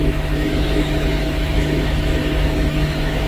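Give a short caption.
Steady low hum over an even hiss: constant background room noise, unchanging throughout.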